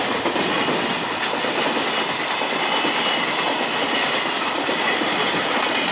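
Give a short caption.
Freight train passing.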